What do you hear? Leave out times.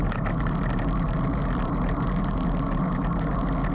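Steady rush of wind buffeting the microphone of a camera on a bicycle moving at around 26 to 43 km/h, mixed with road noise.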